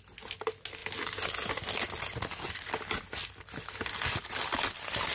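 Clear plastic shrink-wrap being peeled off a cardboard candy box, crinkling irregularly with scattered sharp crackles.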